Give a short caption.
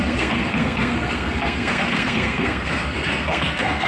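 Passenger coaches of a Pakistan Railways express rolling past close by, their wheels clacking steadily over the rail joints.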